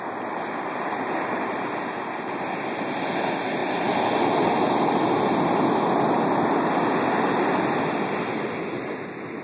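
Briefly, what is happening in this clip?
Storm-surge surf breaking on a sand beach.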